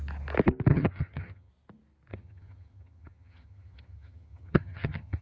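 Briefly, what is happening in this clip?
Handling noise from a phone camera being set in place: a low rumbling rub.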